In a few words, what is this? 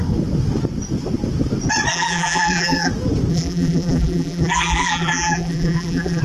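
bird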